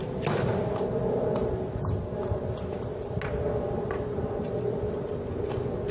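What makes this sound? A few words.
hockey shot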